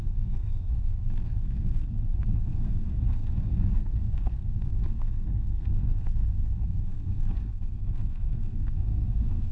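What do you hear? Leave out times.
Renault Clio driving over a rough dirt road: a steady low rumble.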